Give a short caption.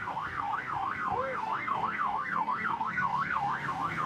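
A vehicle siren yelping.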